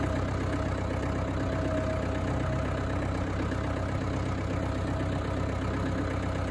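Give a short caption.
Ford farm tractor's engine running at a steady, even pitch as the tractor is driven along.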